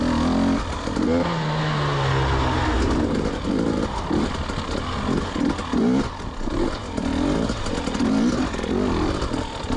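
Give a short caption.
KTM 250 EXC two-stroke enduro motorcycle engine, ridden hard over rough dirt.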